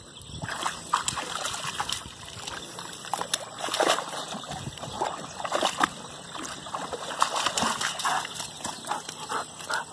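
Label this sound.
dog splashing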